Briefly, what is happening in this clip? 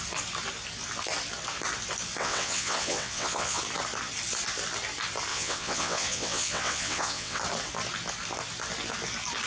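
Scattered clicks and taps as a young macaque handles a tin can on wet ground.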